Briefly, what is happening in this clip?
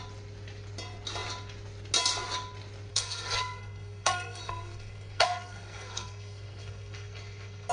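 Cooked spaghetti being added to and stirred into a creamy white sauce in a nonstick frying pan with a silicone spatula.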